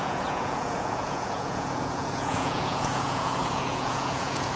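Steady low hum of a distant motor under a hiss of background noise, with two faint clicks about halfway through.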